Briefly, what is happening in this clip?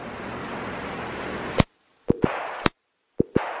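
Seven single shots from a 1913–1918 Colt 1911 .45 pistol at uneven spacing.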